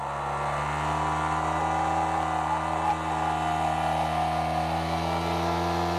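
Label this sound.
motorcycle engine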